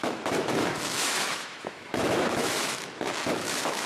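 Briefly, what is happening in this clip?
Aerial fireworks going off without pause: a dense run of overlapping bangs and crackling bursts overhead.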